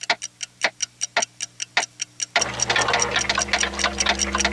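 Clockwork ticking in a steady rhythm of several sharp ticks a second. About two and a half seconds in, more overlapping ticking and a low steady hum join in, and the sound grows busier and louder.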